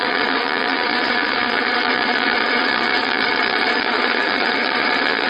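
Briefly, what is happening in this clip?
Small wheat flour milling machine running steadily: an even, loud mechanical grinding noise with a constant hum and whine running through it.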